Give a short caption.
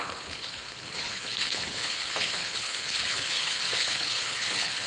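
Chopped onions and green chillies sizzling in oil in a nonstick frying pan, stirred with a wooden spatula.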